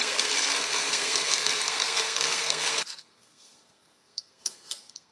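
Electric mixer grinder (mixie) running steadily, grinding grated coconut, cashews and poppy seeds with a little water into a paste. It cuts off abruptly about two and a half seconds in, followed by a few faint taps of a spoon in a steel kadhai.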